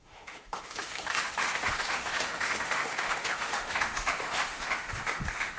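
Audience applauding, a dense patter of many hands clapping that starts about a second in and stops near the end.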